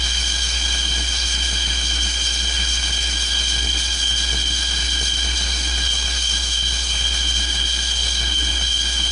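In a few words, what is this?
electrical hum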